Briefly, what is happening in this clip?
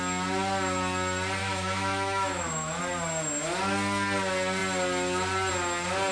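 Electric motor and propeller of a small EPP foam model airplane whining while it hangs nose-up in a hover. The pitch rises and falls continually with the throttle.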